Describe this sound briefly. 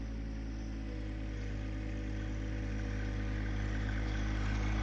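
Engine of a John Deere 2025R compact tractor, a three-cylinder diesel, running steadily as it pulls a rock rake across dirt. Its level swells and fades.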